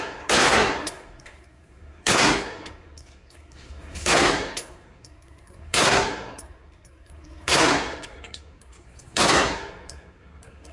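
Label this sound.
pistol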